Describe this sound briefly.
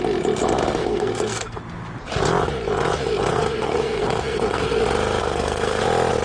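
Small single-cylinder two-stroke 50cc pit bike engine running just after a pull-start, still cold.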